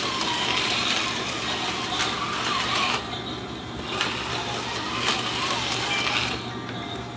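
Small electric toy motors whirring and clattering along plastic track: slot cars running laps and a model train running. The whir wavers in pitch and drops away sharply about two and a half seconds in, comes back, then drops again near the end.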